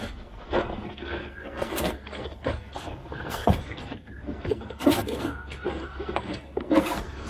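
Irregular knocks, clicks and scraping of things being handled, with a faint thin squeak now and then.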